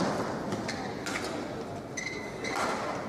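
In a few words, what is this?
badminton racket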